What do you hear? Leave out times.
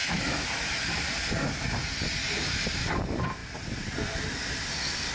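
SJ class E2 steam locomotive hissing steam continuously as it stands on a turning turntable.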